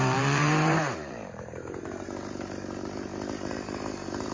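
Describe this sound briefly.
Built Hard two-stroke gas chainsaw cutting a log at high revs, its pitch dipping and recovering again and again as the chain bogs in the wood.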